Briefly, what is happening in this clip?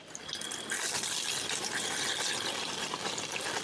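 A couple of clicks from the tap's valve being worked.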